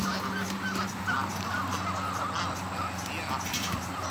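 Canada geese calling, a run of short overlapping honks from the flock, over a steady low hum.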